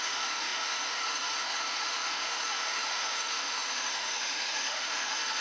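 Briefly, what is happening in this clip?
Metal lathe running steadily, taking a light cleanup cut on brass bar stock: an even motor and gear whine over a hiss.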